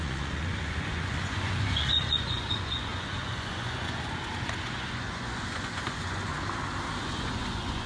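A motor vehicle's engine running with a steady low hum, over a background of roadside noise. A brief high chirp sounds about two seconds in.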